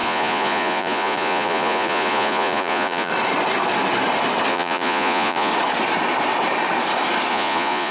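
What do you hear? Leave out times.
Express train coaches passing close at speed: a steady rumble and rapid clatter of bogie wheels over the rail joints.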